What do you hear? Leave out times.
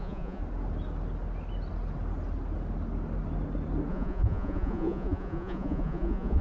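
Racing pigeons cooing over a steady low hum.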